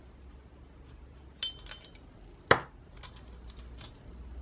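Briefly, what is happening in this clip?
Scattered metallic clinks and light taps of a screwdriver and small metal parts as an antique electric iron's terminal screws are worked loose, with a few sharper knocks.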